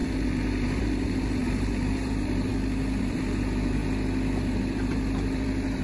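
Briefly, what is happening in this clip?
JCB 3DX backhoe loader's diesel engine running steadily while the backhoe arm digs and dumps soil.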